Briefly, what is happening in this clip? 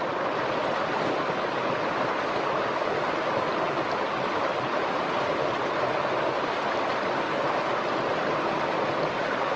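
Small rocky mountain stream cascading and splashing over rocks in a steady, unbroken rush of water.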